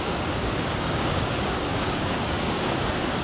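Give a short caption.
Swollen, muddy river in flood from winter-rain runoff, pouring over a small dam and rushing through its channel: a steady, loud rush of turbulent water.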